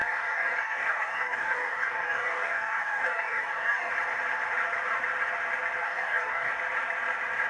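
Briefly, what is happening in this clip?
Sound decoder in an OO gauge model Class 47 locomotive playing its Sulzer diesel engine idling steadily, heard through the model's small speaker.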